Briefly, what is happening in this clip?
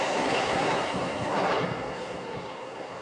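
Seibu Railway L-train electric commuter train pulling out of the station past the platform: its traction motors whine in two tones that climb steadily in pitch as it accelerates, over the dense running noise of the passing cars.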